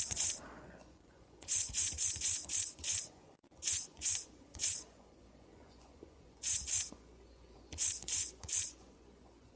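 Typing on a computer keyboard: quick runs of keystroke clicks in several short bursts, with pauses between them.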